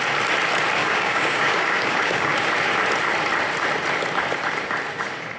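Audience applauding: a burst of clapping that starts suddenly, holds steady, then fades out near the end.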